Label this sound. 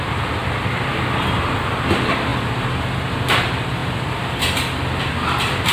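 handling noise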